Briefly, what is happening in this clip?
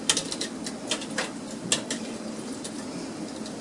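Scattered small sharp clicks and taps from cats and kittens at play on the carpet, the scratching post and a feather toy, over a steady low hum.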